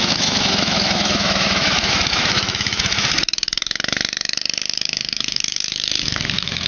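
Predator 420cc single-cylinder four-stroke engine on an off-road go-kart running as the kart drives, with a rapid, even beat of exhaust pulses. The sound changes abruptly about three seconds in.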